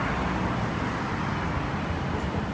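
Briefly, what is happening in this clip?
Road traffic going by.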